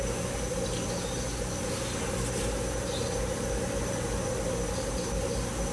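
Steady room tone: a constant low electrical hum with a thin high whine over it, and a faint brief rustle about two seconds in.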